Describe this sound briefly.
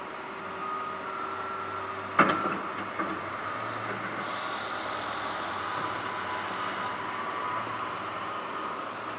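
Heavy construction machines, excavators among them, running on a demolition site, with a backup alarm beeping on and off. Several loud bangs cut through.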